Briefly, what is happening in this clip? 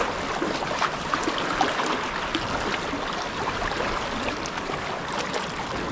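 Water lapping and splashing around a sea kayak as it is paddled.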